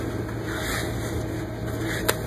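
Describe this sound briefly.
Foam pre-wrap being unrolled and wound around a lower leg ahead of ankle taping.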